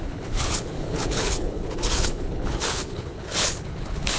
chesil cove, Portland, Dorset, UK - chesil cove
27 December, ~13:00